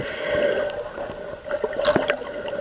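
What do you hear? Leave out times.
Loud breathing through a snorkel tube, picked up by a camera held underwater.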